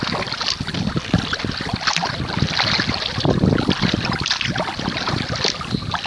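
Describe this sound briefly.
Kayak being paddled.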